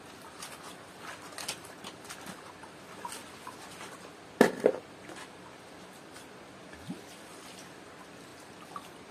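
Small handling sounds of fresh herbs and vegetables being cleaned: light rustles and clicks, with a louder double knock about four and a half seconds in.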